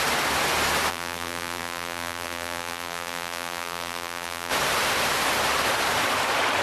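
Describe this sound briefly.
River water rushing over rocks, a steady noise.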